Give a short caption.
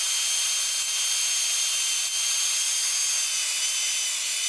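Table saw running as it rips a scrap of western red cedar with the blade tilted for a bevel cut.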